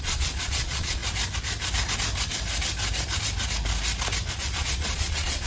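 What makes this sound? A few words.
chain brush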